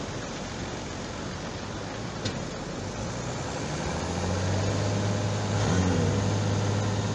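Farm tractor's diesel engine running under load as it pushes a boat trailer toward the surf. It grows louder from about halfway through, and its pitch rises and falls twice near the end, over a steady wash of surf.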